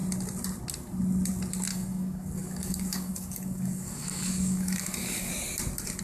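Light, scattered clicks and taps of wooden craft sticks and toothpick pins being handled and pressed on a paper-covered table, over a faint low hum that comes and goes.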